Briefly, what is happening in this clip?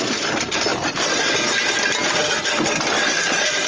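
Metal kitchen utensils and a metal tray clattering and clinking continuously as they are rummaged through by hand, with many small overlapping knocks.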